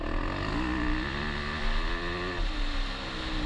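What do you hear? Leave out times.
Dirt bike engine heard from on board, its pitch rising and falling again and again as the rider throttles up and shifts along the trail.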